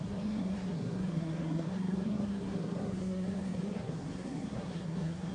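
A steady low hum that shifts slightly in pitch, over the general background noise of a grocery store.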